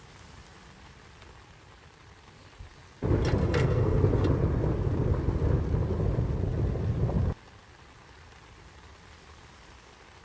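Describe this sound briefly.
Steady rain with two loud rolls of thunder.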